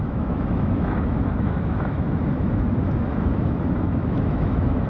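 Steady low rumble of a boat's engine, with wind buffeting the microphone.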